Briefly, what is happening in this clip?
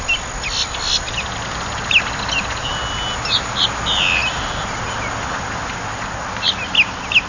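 Wetland ambience with scattered short bird chirps and calls over a low steady rumble, and a thin, steady high-pitched whine.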